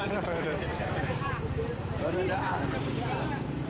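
Voices of several people talking over one another, over the steady low hum of an idling car engine.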